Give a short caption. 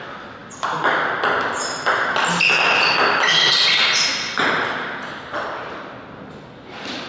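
Table tennis rallies.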